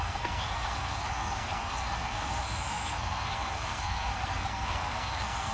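Steady radio-channel hiss over a low hum from the Apollo 13 mission communications recording, heard between transmissions, with faint short high tones now and then.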